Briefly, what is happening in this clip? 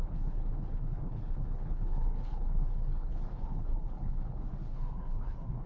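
A steady low rumble, with a few wind-chime notes ringing out and fading slowly, and scattered faint sharp ticks of melting snow dripping.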